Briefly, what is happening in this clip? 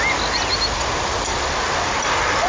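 Small birds chirping in short, scattered calls over faint field ambience.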